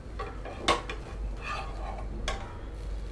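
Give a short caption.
Steel spatula scraping and tapping under an omelette in a nonstick frying pan over a faint sizzle.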